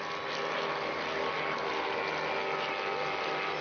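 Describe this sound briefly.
Propeller engines of replica First World War fighter planes flying over, a steady engine note with even overtones.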